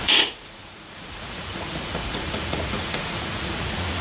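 A single sharp click a fraction of a second in, then quiet room tone with a steady low hum.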